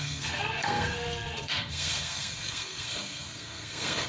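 A domestic sheep bleating once, a quavering call about a second long. Two sharp knocks fall during it, one about a second in and one as it ends.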